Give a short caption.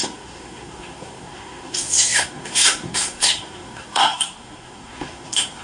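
Close-up eating sounds of someone eating boiled Dungeness crab: wet mouth smacks and sucking in short clusters.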